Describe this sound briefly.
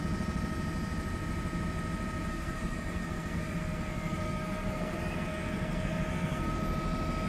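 Helicopter cabin noise in flight.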